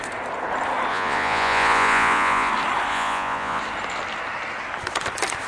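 A car passing on the street, its tyre and engine noise swelling to a peak about two seconds in and then fading away. A few sharp clicks come near the end.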